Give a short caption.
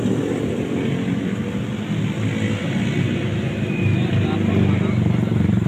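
Motorcycle engine running steadily close by, with people talking over it.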